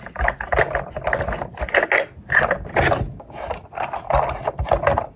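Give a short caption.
Close handling of a plastic toy and its packaging.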